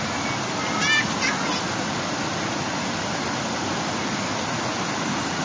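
Waterfall's rushing water pouring steadily into a rocky pool. About a second in, a few short high-pitched cries break through.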